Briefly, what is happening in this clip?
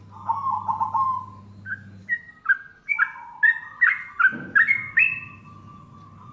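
Caged songbirds calling back and forth: a yellow-vented bulbul and a zebra dove.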